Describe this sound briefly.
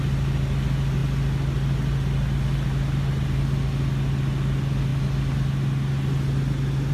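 Helicopter in flight heard from inside the cabin: a loud, steady drone of rotor and engine with a strong low hum.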